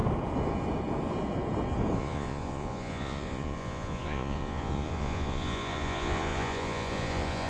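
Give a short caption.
Nitro RC helicopter (T-Rex 700N DFC with a YS 91SRX glow engine) running in flight, its engine whine rising and falling in pitch as it manoeuvres low and comes down to land.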